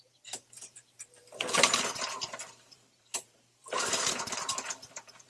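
Honda HRC216 mower engine pull-started three times with the choke on, its recoil starter cranking it over without it running: the fuel tap has been left off.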